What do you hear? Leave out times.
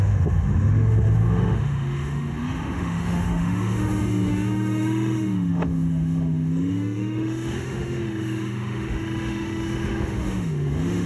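Jeep engine running under changing throttle.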